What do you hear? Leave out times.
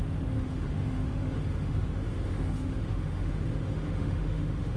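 CLAAS Jaguar 980 forage harvester running steadily while chopping corn.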